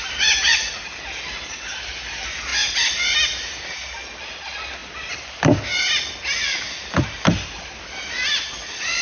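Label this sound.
bird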